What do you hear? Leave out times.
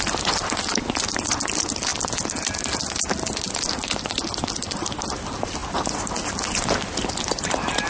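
Weasel eating: rapid, irregular crunching and chewing clicks as it bites through its food.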